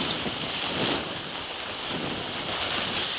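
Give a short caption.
Packed river ice grinding and crackling against the steel hull of a lake freighter as it pushes through. The noise swells and fades unevenly.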